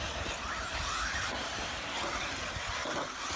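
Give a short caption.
Electric RC10T stadium truck running on dirt, its motor whine rising and falling in pitch as it speeds up and lets off. A few sharp knocks break in.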